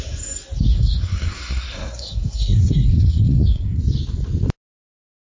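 Small birds chirping in short, repeated falling notes over a heavy, gusting low rumble of wind on the microphone; the sound cuts in just after the start and cuts off suddenly about four and a half seconds in.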